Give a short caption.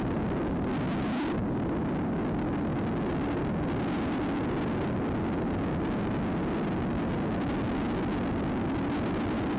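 Trail motorcycle's engine running steadily at cruising speed, heard from the rider's helmet camera, with rushing air noise over it.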